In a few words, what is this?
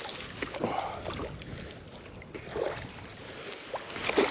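water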